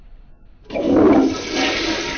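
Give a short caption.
Toilet flushing.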